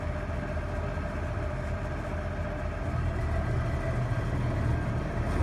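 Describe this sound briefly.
International Harvester 3588 tractor's DT-466 six-cylinder turbo diesel running as the tractor drives.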